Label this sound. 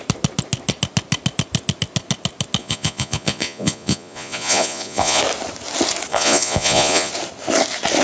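spatula mixing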